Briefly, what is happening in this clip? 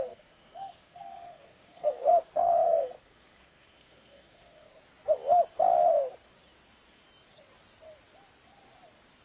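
Spotted dove (tekukur) cooing.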